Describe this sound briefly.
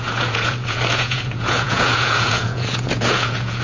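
A brown paper towel crinkling and rustling as it is handled and crumpled, in irregular bursts with small clicks, over a steady low electrical hum.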